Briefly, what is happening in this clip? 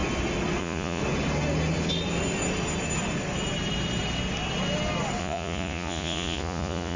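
Busy street noise: traffic and people's voices and calls, at a steady level throughout.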